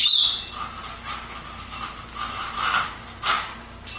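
Bird toy of wooden sticks and beads being unhooked and pulled out of a wire cage, knocking and scraping against the wire mesh with a light metallic ring. A sharp loud sound comes at the very start and is the loudest moment, and there are two more knocks near the end.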